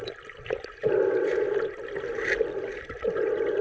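Muffled underwater sound of river water moving around a submerged camera, with a few short clicks and taps mixed in.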